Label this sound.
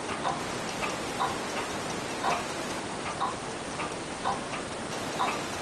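watch movement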